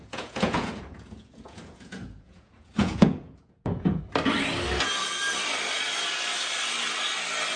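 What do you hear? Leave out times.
Rotten plywood decking being prised and torn out of a fibreglass boat hull: bursts of cracking, splintering and scraping as soggy, rotted boards break up and drag against the hull.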